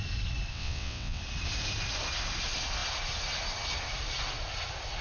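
Airbus A320's CFM56 jet engines at takeoff power as the airliner rolls past on its takeoff run. A steady high whine slides slightly down in pitch, and the engines' rasp swells about two seconds in.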